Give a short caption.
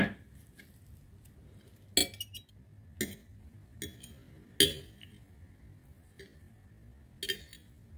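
Cutlery clinking and tapping against a plate while cutting poached eggs.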